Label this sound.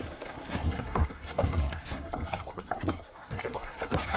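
kayak paddling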